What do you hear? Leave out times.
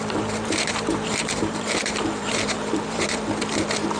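A strand of soaked chair cane being laced by hand through the holes of a chair seat: a series of short swishes as it is drawn through and pulled snug.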